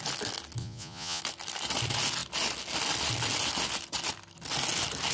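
Thin clear plastic bags crinkling and rustling as hands unwrap a packaged part, in uneven bursts with short pauses.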